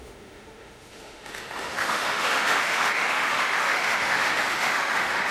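Audience applauding. It starts about one and a half seconds in, swells quickly, and then holds as steady, loud clapping.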